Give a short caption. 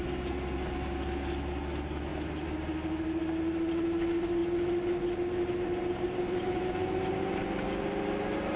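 Goggomobil's two-stroke twin-cylinder engine heard from inside the small car on the move.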